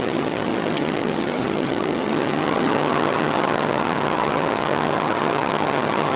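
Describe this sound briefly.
Swift mountain river rushing over boulders and through riffles, a steady wash of water noise.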